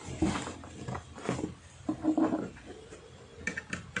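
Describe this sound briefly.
Scattered small clicks and taps.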